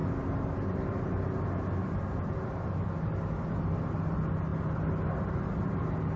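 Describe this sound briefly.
Container ship's engine droning steadily as it passes at close range: a low, continuous hum carrying several steady tones.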